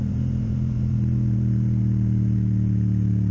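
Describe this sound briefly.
Yamaha MT-07 parallel-twin engine with an Akrapovic exhaust, pulling steadily at cruising speed as the motorcycle rides along.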